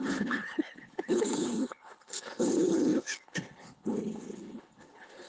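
Dog growling in about four rough bouts of under a second each, with a few brief high, wavering whine-like sounds between them.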